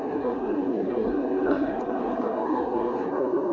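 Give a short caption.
Traxxas TRX-6 6x6 RC rock crawler driving over rocks, its drive running at a steady pitch.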